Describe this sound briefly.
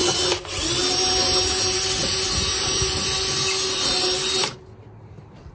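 Cordless drill running at speed as its bit bores through a wooden workbench top, with a steady motor whine.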